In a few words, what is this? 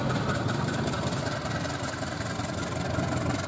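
level crossing alarm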